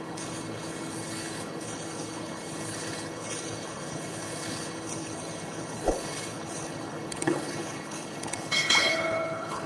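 A squeegee on a long handle pushing soapy water across a soaked rug and wet concrete floor, water sloshing and swishing over a steady machine hum. A sharp knock comes about six seconds in and another near seven and a half seconds, then a short metallic ring near the end, the loudest sound in the stretch.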